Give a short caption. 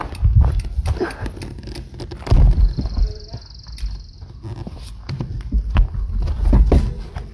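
Mountain bike rolling down a rough rocky dirt trail: frame and handlebars rattling and knocking over rocks and roots, with wind rumbling on the microphone.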